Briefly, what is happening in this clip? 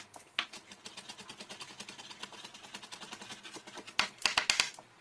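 Chef's knife mincing garlic on a plastic cutting board: a run of rapid light taps of the blade on the board.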